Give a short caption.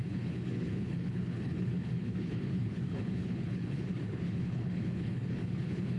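Steady cabin noise inside a Boeing 787-8 airliner on its approach: a constant low drone of engines and airflow with a fainter hiss above it, unchanging throughout.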